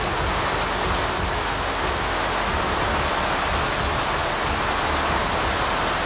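Milling machine running, a loud steady hiss-like noise with no change in pitch, while the counterbore cutter is lowered toward the work.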